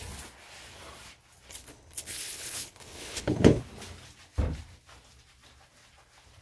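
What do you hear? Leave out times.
Hands rubbing and scrubbing the wet long coat of a Lhasa Apso during a bath, an irregular soft rubbing, with a few sharp knocks.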